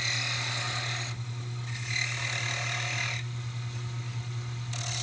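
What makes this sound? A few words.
wood lathe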